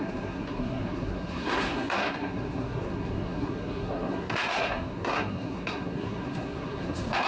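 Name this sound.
plates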